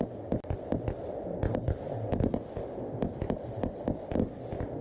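Fireworks display: aerial shells bursting in quick, irregular succession, several sharp bangs and crackles a second.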